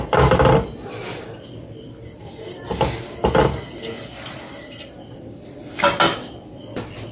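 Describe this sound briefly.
Kitchen utensils clinking and knocking against a bowl and a non-stick frying pan while the pan is oiled with a silicone brush.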